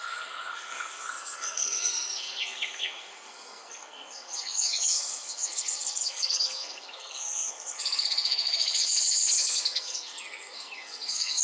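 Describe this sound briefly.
Several songbirds singing over each other: quick chirps and rapid trills with a few held whistled notes, over a faint steady hiss of outdoor ambience.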